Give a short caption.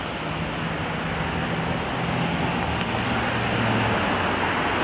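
Road traffic.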